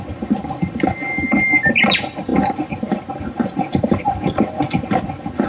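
Footsteps of a hiker walking on a wooden boardwalk, a loose run of light knocks and taps. A single thin high whistle sounds about half a second in, followed by a sharp short note just after.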